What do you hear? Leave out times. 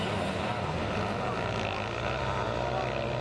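Sidecarcross racing outfits' motocross engines running hard as several machines race round the track, their pitch rising and falling as the riders work the throttle.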